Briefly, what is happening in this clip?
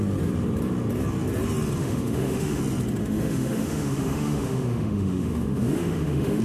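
Two Yamaha RD350 air-cooled two-stroke twins, one high-torque and one low-torque version, running together on their stands. Their engine note rises and falls again and again as the throttles are blipped around idle, with exhaust smoke showing both are running.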